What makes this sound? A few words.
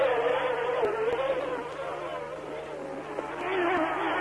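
racing car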